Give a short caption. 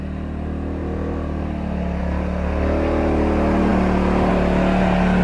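Four-wheeler ATV engines working under load, their note changing abruptly at a couple of points. In the later part the revs rise and fall again and again as the throttle is worked.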